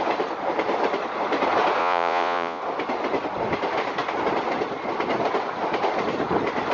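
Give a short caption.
WAP7 electric locomotive sounding its horn in three long blasts.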